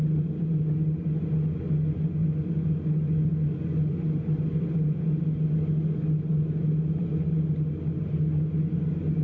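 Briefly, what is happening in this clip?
Embraer EMB 120 Brasilia's twin turboprop engines and propellers heard from inside the passenger cabin on landing approach: a loud, steady low propeller drone with a strong low hum and fainter higher tones above it.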